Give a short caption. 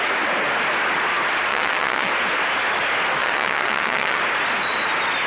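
Studio audience applauding, a steady, even clapping that carries on without letting up.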